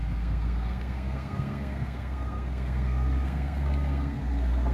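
Reach stacker's reversing alarm giving a steady series of short high beeps, over the low rumble of a working engine.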